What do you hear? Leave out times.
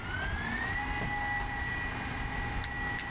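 Garbage truck's diesel and the rear loader's hydraulics working.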